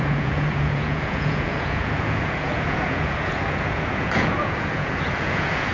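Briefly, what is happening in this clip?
Road traffic on a bridge: a steady rumble and hiss that swells as vehicles pass.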